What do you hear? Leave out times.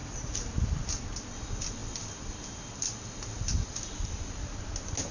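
A 3x3 Rubik's cube being turned quickly during a speedsolve, its plastic layers clicking and clacking irregularly.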